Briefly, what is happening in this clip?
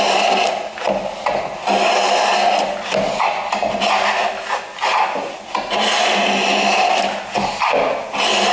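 An iron miter plane shaving end grain in a miter jack, trimming a board's end to a 45-degree bevel.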